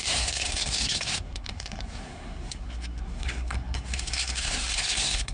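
A hand rubbing over dry plastic vapour-barrier sheeting on a van ceiling, the plastic crinkling in two spells, at the start and again near the end, with a few light clicks between.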